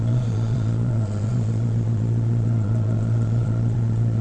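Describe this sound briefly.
Steady low hum.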